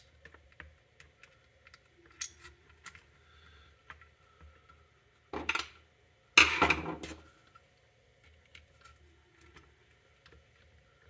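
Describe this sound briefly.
Hands handling a Portacount particle counter's blue plastic case, circuit boards and small parts: scattered light clicks and taps.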